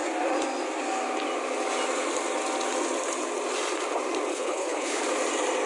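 JCB backhoe loader's diesel engine running under load as the backhoe bucket digs into stony soil and lifts out a load of earth. A few short knocks of bucket and stones come through, and a faint steady whine is heard in the first half.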